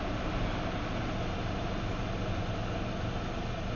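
Heavy engine running steadily, a low even hum that does not change.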